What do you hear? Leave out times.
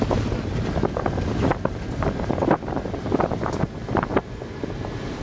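Car cabin noise while driving fast over a rough road: engine and tyre rumble, wind buffeting the phone's microphone, and frequent irregular knocks and rattles as the car jolts over bumps.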